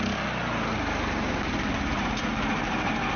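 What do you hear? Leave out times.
Mini tractor's small engine running steadily under load as it drives through mud and water.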